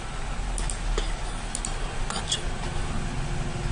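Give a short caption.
Computer mouse button clicking, several sharp clicks, mostly in quick pairs, as points are picked with a PCB design program's measure tool, over a faint steady mains hum.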